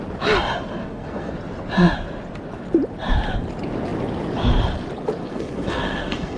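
A man's excited gasps and heavy breaths, about one every second or so, as he lifts a hooked Japanese spiny lobster from the water, over waves washing among concrete tetrapods.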